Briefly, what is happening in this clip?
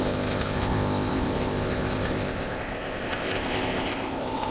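Wing mower's small petrol engine running steadily while cutting grass.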